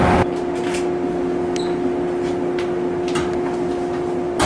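Steady hum of a JR 115 series electric train car's onboard equipment while it stands at the platform. A louder noise cuts off about half a second in, and a short sharp noise comes near the end.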